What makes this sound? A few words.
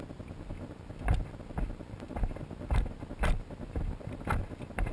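footsteps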